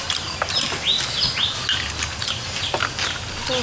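Snail shells clicking and being picked at with small sticks while people eat, in scattered light clicks with one sharper click near the middle. A few short high chirps come about a second in.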